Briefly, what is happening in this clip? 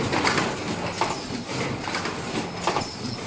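Fully automatic flat face mask production line running.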